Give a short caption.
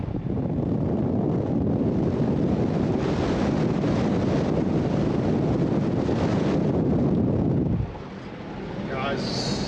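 Wind rushing over the microphone and road noise from a moving vehicle, heard from inside the cab.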